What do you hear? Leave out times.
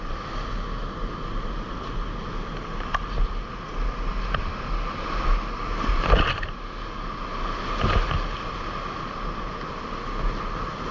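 Rushing whitewater of a mountain river rapid heard from a kayak, with wind on the microphone.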